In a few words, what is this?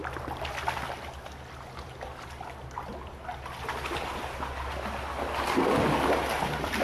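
water splashing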